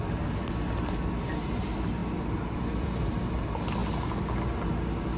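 Beer poured from a can into a tilted glass: a faint, steady pour and fizz of foam.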